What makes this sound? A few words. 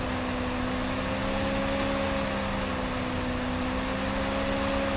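machine hum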